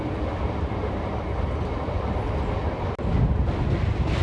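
MEMU electric train running at speed, heard from on board as it crosses the Krishna river: a steady rumble of wheels on rails, broken by a momentary drop-out about three seconds in.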